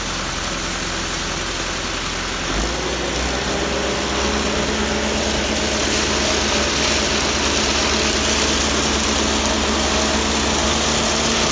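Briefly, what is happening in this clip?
Diesel engine of an Ajax Fiori Argo 2500 self-loading concrete mixer running steadily while the drum discharges concrete down the chute.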